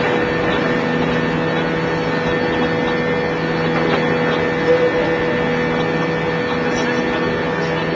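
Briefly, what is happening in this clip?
Jet airliner's engines at takeoff power, heard from inside the passenger cabin during climb-out just after takeoff: a steady drone with a steady humming tone.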